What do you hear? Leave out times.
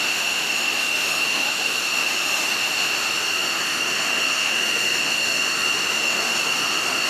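F-16 fighter's Pratt & Whitney F100 turbofan running at ground idle: a loud, steady high-pitched whine over a hiss, unchanging throughout.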